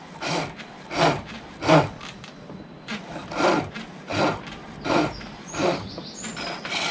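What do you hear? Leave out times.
Silver birch being turned on a foot-powered pole lathe.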